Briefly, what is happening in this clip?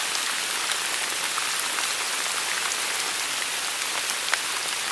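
Steady rain falling: an even hiss of rain with a few faint separate drops.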